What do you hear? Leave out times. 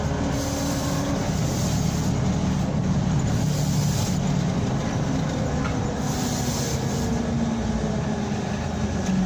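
Cabin noise of a BKM-32102 trolleybus on the move.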